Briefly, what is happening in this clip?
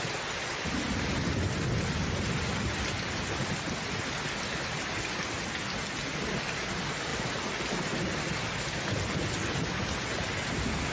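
Steady rain with rolling thunder.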